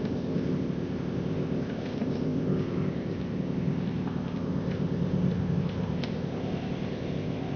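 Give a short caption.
An engine running steadily at an even speed throughout.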